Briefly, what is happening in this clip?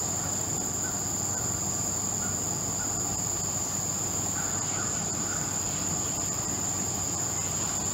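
Steady, high-pitched chorus of insects chirring without a break, at a low level.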